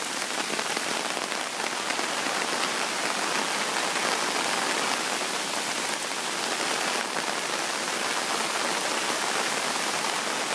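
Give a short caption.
Heavy rain falling steadily, mixed with the rush of a muddy flooded stream pouring over rocks.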